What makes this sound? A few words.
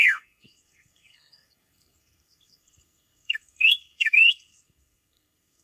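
songbird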